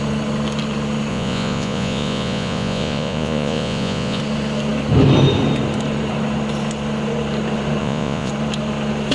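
Steady motor hum from the syringe plugging machine, stopping shortly before the end with a few light clicks. A short loud burst of noise about four and a half seconds in.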